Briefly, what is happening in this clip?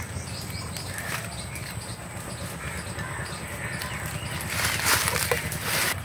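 Crows cawing again and again, with a steady high-pitched whine underneath.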